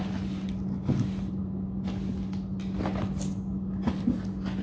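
Handling a plastic-wrapped cardboard shipping box: a sharp knock as it begins, then a few lighter knocks and rustles, over a steady low hum.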